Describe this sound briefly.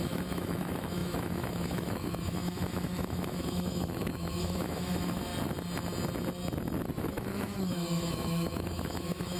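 DJI Phantom quadcopter's motors and propellers buzzing as it hovers, heard up close from a camera mounted on the drone. The steady pitch shifts up briefly a few times.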